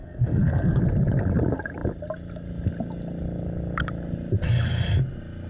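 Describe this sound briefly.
Underwater sound of a diver's breathing regulator.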